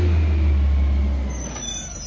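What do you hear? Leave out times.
Peterbilt 320 garbage truck with an Amrep automated side loader pulling up to the curb, its LNG engine running low and steady.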